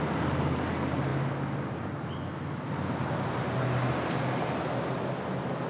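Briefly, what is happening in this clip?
City street traffic: cars driving past, a steady wash of road noise with a low engine hum that swells slightly as vehicles go by.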